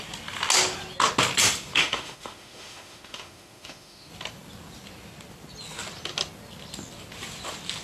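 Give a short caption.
Graco Modes 3 Lite DLX stroller frame being unfolded.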